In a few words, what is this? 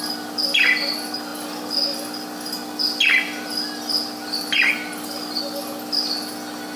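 budgie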